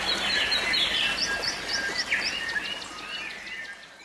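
Several small birds chirping and calling over steady outdoor background noise, the sound fading out to silence near the end.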